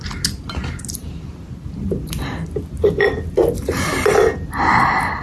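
Close-miked chewing of beef rib meat, with wet mouth clicks and smacks clustered about three to four and a half seconds in. A short breathy sound comes near the end.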